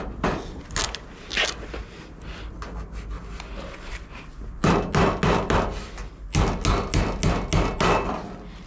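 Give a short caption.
Hammer driving nails into a wooden fascia board.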